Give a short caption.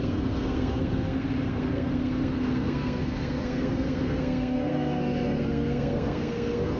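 Motorcycle engine running at a steady cruising speed during a ride, its pitch drifting gently up and down, over a constant rush of noise.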